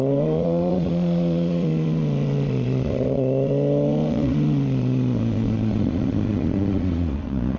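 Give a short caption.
Kawasaki ZX6R's inline-four engine through an M4 carbon slip-on exhaust, idling steadily.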